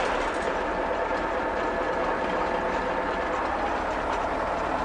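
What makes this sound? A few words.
mower engine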